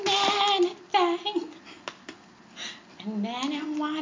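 A woman's voice drawn out in sung, humming tones while she eats a cookie. A quieter stretch in the middle holds a few faint clicks.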